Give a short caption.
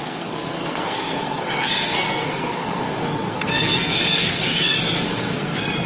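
Short, high, arching chirping calls from an animal, coming in quick runs of several at a time, repeated a few times.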